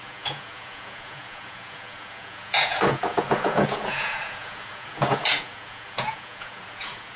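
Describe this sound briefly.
Small plastic and metal parts clicking and rattling on a wooden workbench as an RC truck's motor and gearbox assembly and a hex driver are handled.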